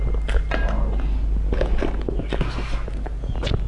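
Close-miked mouth sounds of a person eating soft strawberry cream sponge cake: irregular wet smacks and clicks of chewing, over a steady low hum.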